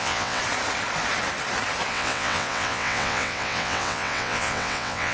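Audience applauding, a steady dense clatter of clapping that starts to die away near the end.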